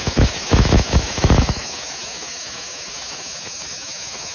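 Spray gun hissing steadily as it sprays contact cement onto plywood, with a few short thumps in the first second and a half.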